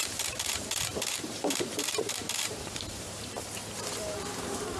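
Camera shutters clicking in a quick run of about ten sharp clicks, three or four a second, which stop about two and a half seconds in.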